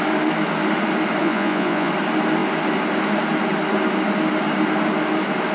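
Steady hum and hiss, with a few faint low tones and no distinct events.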